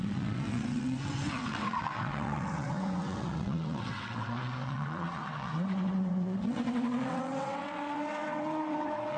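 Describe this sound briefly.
Nissan 350Z's 3.5-litre V6 engine revving hard and dropping off again and again through drift runs, with tyres squealing and skidding.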